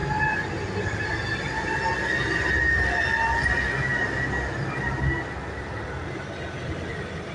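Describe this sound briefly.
Modern diesel farm tractors driving slowly past one after another on gravel, engines running.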